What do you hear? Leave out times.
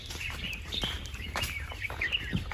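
Small birds chirping with many short, quick calls in woodland, together with irregular footsteps on a leaf-covered dirt path.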